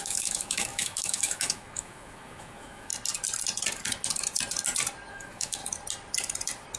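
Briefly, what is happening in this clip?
Typing on a computer keyboard: quick runs of keystrokes in about five bursts.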